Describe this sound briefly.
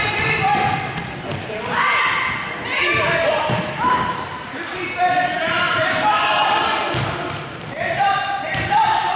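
A basketball bouncing on a hardwood gym floor during play, with voices shouting across the court, all echoing in a large gym.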